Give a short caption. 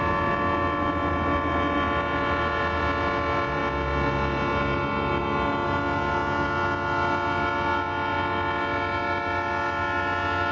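Air horn of two Ferromex diesel locomotives sounding continuously over the low rumble of their engines.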